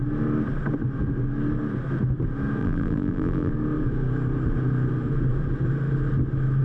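Powerboat engines running at high speed, a steady drone, with wind and water noise rushing over the open cockpit.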